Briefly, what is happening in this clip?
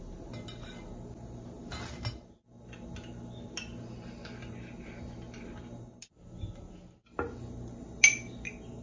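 Breakfast dishes being handled: a spoon clinking in a ceramic mug, and a cup, saucer and plate set down on the counter with scattered light clatter.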